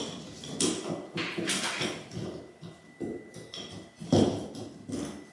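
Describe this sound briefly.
Metal ceiling-fan support brace bar knocking and scraping against the wood as it is pushed up through the ceiling hole and worked into place between the joists.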